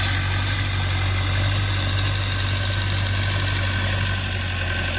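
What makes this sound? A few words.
tractor engine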